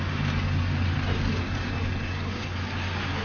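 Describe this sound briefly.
A steady low mechanical hum with a faint hiss over it, unchanging throughout.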